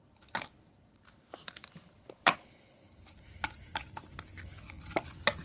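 Plastic slime tubs being handled and opened: scattered clicks and crackles of plastic, the sharpest about two and a half seconds in, with a low rubbing of handling in the second half.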